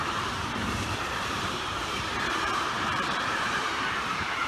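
A train passing close by at speed: a loud, steady rush of wheels on rail.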